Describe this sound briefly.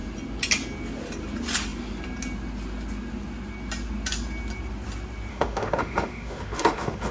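Metal mounting hardware being handled: clinks, clicks and knocks.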